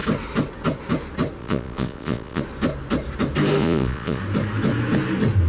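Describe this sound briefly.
Siemens EQ.300 automatic coffee machine running its calc'n'clean descaling program.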